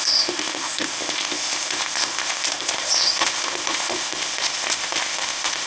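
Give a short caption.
Light rain.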